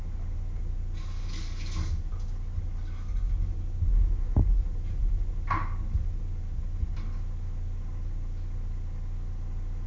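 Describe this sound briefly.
A steady low hum runs throughout, with scattered clinks and clatters of pots, dishes and utensils being handled.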